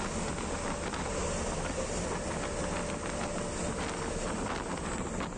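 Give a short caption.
Steady road and wind noise through the open window of a non-AC sleeper bus on the move.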